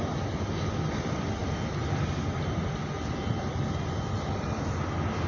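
A ship's engine running steadily while the vessel is underway: a constant low rumble with a faint steady hum above it.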